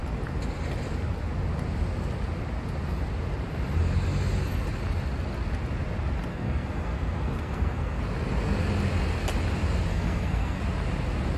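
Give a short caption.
Street traffic on a wet road.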